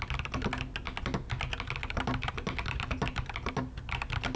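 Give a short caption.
Typing on a Yunzii Keynovo IF98 gasket-mounted 98% mechanical keyboard with its stock custom linear switches and no mods: a fast, continuous clatter of keystrokes, broken by a few short pauses.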